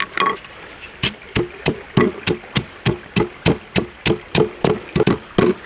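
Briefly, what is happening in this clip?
Wooden pestle pounding salt and seasoning in a wooden mortar.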